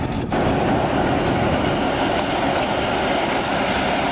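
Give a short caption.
Victorian Railways T-class diesel locomotive T334 running past at low speed, its diesel engine giving a steady hum.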